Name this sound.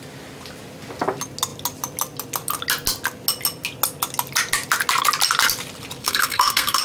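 whisk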